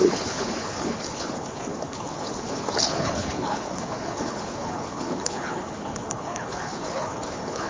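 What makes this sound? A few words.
horse hooves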